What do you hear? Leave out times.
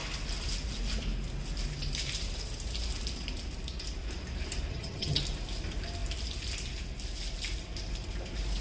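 Water from a hose spraying and splashing steadily against the sheet-metal cover of a window air conditioner as it is washed.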